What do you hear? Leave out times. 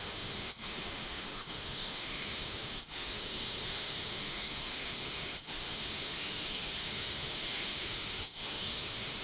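Outdoor ambience: a steady high insect buzz.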